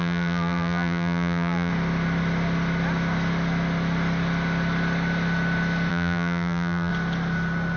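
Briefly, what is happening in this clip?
A steady low machine hum with a faint high whine held above it.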